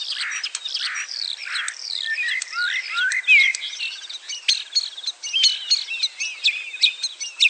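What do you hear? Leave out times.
Common starling singing: a dense, unbroken medley of chirps, short whistles, pitch glides and clicks.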